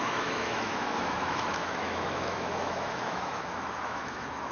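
Road traffic: a car passes close by, and its tyre and engine noise fades away slowly over a few seconds.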